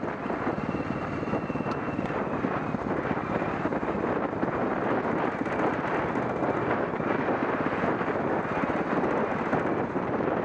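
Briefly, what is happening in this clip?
Off-road motorcycle engine running as the bike rides along a gravel track. Its note rises and falls with the throttle over a steady rushing noise.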